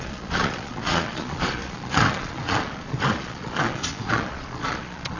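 Hoofbeats of a quarter horse mare moving under saddle on arena dirt, an even run of strikes about two a second.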